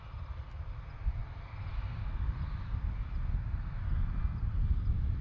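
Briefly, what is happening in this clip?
Airbus A220-300's Pratt & Whitney PW1500G geared turbofans at high power on the takeoff roll.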